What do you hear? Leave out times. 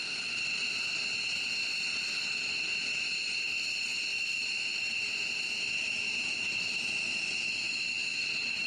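F-15J Eagle's twin turbofan engines running steadily on the ground, a high-pitched whistling whine over a rushing noise, with no change in pitch or loudness.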